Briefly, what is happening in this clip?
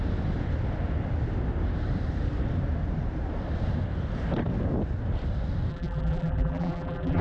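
Loud, steady wind rushing over the microphone of an inline speed skater moving at race speed, with a few brief swishes.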